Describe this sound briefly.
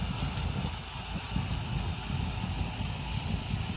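Tractor-powered threshing machine running while threshing mung bean plants: a steady, loud mechanical rumble with a fast churning beat.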